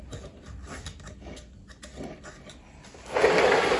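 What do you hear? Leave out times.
Hands working on a vacuum cleaner's plastic housing and motor wiring: small clicks and knocks of plastic parts.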